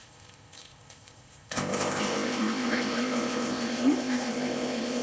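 Craftsman band saw-sander switched on about one and a half seconds in: its motor comes up abruptly and then runs with a steady hum.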